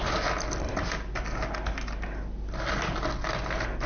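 Cardboard jigsaw puzzle pieces clicking and rustling as a hand rummages through them in a sorting tray, with a short lull a little past halfway.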